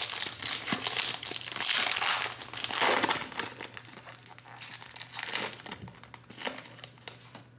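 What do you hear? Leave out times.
Foil trading card packs of Panini Mosaic basketball cards being torn open and crinkled by hand, an irregular crackling rustle.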